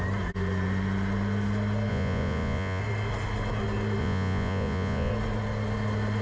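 Campagna T-Rex three-wheeler's engine running at low, steady revs as it drives slowly, heard from the open cockpit; the pitch creeps up slightly, with a momentary dropout about half a second in.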